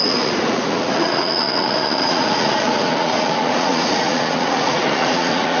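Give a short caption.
Tokyo Waterfront Area Rapid Transit 70-000 series electric train rumbling into the platform and slowing.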